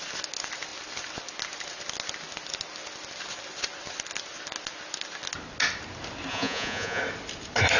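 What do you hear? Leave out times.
Small plastic clicks and light scraping as a wall switch block is pushed and screwed into its mounting box.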